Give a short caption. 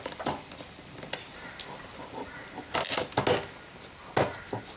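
A plastic car instrument cluster and a screwdriver handled on a wooden table.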